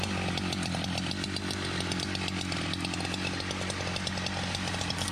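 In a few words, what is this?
chainsaw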